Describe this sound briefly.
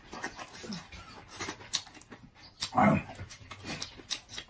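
Close-up eating noises of a man chewing and sucking on red-braised alligator meat: wet lip smacks, sucking and chewing clicks.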